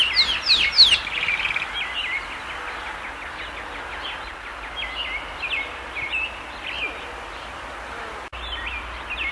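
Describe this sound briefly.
Several birds chirping and calling over a steady background hiss.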